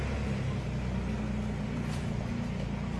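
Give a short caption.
Farm tractor towing a tank trailer, its engine running steadily as it drives away and slowly gets quieter.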